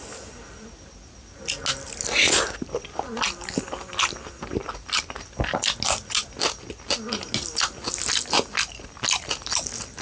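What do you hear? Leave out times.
Hand mixing rice with dal and fried vegetables on a plate, picked up close: a long run of quick, sharp, faint clicks.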